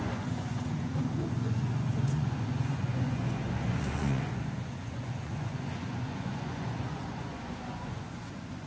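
A steady low mechanical rumble with a hum in it, like a motor running, louder in the first half. Near the end a deeper rumble and a high ringing tone come in.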